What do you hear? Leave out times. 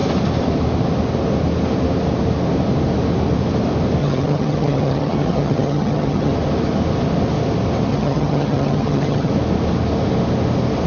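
Cummins ISC inline-six diesel of a 1999 Nova Bus RTS transit bus running with a steady drone and a constant hum, heard from the rear seats inside the bus, where the engine sits.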